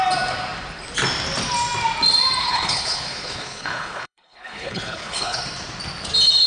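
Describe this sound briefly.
Basketball game sounds in a large, echoing indoor gym: players and spectators calling out, and a basketball bouncing on the hardwood court.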